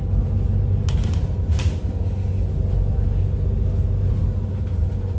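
Steady low rumble inside a moving passenger vehicle, with two short sharp rattles about a second and one and a half seconds in.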